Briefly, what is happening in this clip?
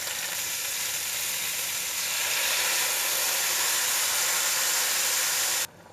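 Chicken wings and carrots sizzling in a hot steel wok.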